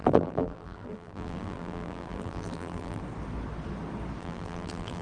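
A glass knock under half a second in, then pour-over coffee poured steadily from a glass carafe into a glass mug.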